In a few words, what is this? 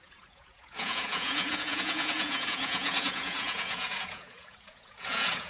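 RC car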